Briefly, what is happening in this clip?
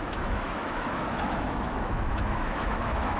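Road traffic: several cars pass one after another, swelling and fading.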